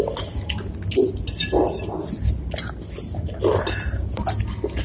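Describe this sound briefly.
Children eating fried instant noodles: wet slurping and chewing.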